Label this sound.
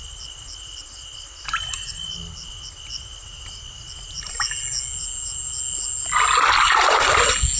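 stream water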